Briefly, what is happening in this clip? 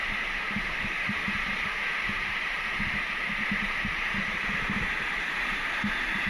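Mountain stream rushing over rocks.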